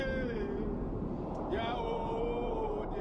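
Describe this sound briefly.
A man singing in long, drawn-out gliding notes with short breaks between phrases, over a steady low rumble.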